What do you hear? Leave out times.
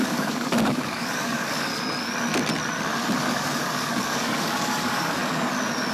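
RC drift car heard from a camera mounted on it: the motor's high whine rises and falls over steady driving noise, with a few knocks.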